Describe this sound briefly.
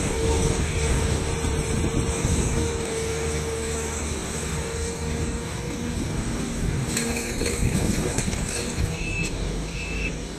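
Diesel engines of a large hydraulic excavator and dump trucks running steadily, with a truck's reversing alarm beeping at a high pitch.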